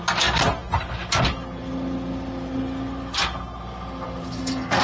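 Skid steer (compact track loader) running with a steady engine hum as its grapple moves in on the truck, with a handful of sharp clanks and knocks, the loudest cluster near the end.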